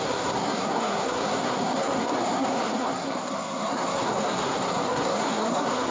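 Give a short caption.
Small river flowing and rippling over rocks: a steady rush of water.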